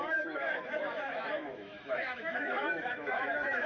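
People talking in a crowded room, their voices overlapping into unclear chatter.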